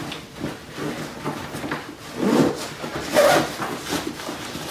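Haley Strategic Flatpack nylon backpack being collapsed by hand: fabric rustling and zipper scraping, with louder scrapes about two and a half and three and a half seconds in.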